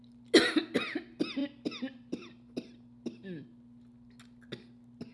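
A woman laughing in a quick run of short bursts for about three seconds, starting just under half a second in, then a few short, quieter snickers.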